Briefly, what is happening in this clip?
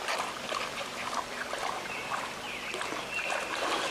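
A dog splashing through shallow river water: a string of irregular splashes and sloshes as it wades and pounces after frogs.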